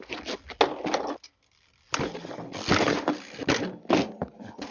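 Trials bike hopping and landing: tyres and frame knocking and scraping on the ground in a string of sudden impacts, with a short silence about a third of the way in, then more clattering as the bike is dropped.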